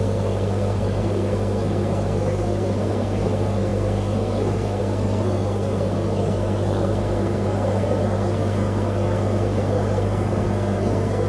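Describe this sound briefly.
Aquarium filter running: a steady low hum under continuous bubbling, churning water.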